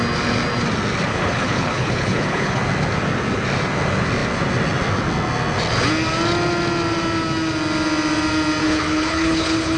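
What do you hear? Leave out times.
Electric motor and propeller of a Firebird Stratos RC plane whining over rushing air, as heard from its onboard camera.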